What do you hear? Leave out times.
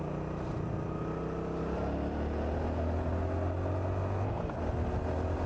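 Yamaha XSR700's 689 cc parallel-twin engine and exhaust under way, heard from a mic in the rider's back pocket. The revs climb and fall back several times as the bike accelerates and shifts gears.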